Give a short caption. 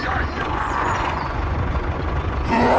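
Tractor engine sound running steadily with a low rumble.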